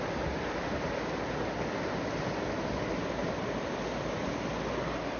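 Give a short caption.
Fast, shallow river rushing over rocks and riffles: a steady wash of water noise.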